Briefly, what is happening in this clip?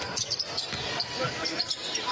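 Basketball dribbled on a hardwood court in an arena, with shoe squeaks and scattered voices from players and crowd.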